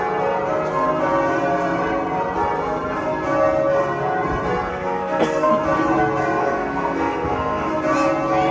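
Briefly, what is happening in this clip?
Canterbury Cathedral's tower bells being change-rung: a continuous, unbroken stream of overlapping bell strokes at several pitches.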